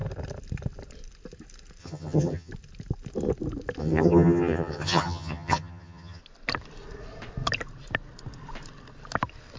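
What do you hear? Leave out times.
Water gurgling and sloshing.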